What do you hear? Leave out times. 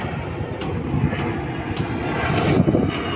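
Wind buffeting a handheld phone's microphone on an open shoreline.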